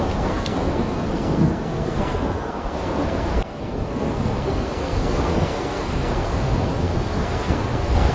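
Ocean surf washing and breaking against a rocky sea cliff, with wind buffeting the microphone.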